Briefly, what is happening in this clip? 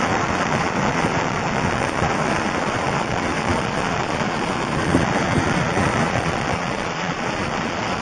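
Whitewater of a river waterfall ledge rushing steadily.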